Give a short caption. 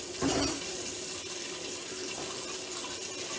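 Kitchen sink tap running steadily.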